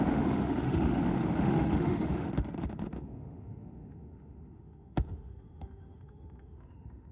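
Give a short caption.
Fireworks display.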